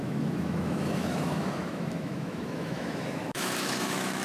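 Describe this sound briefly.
Road traffic: passing vehicles with a low engine drone and tyre noise.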